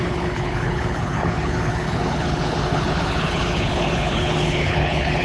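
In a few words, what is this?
car engine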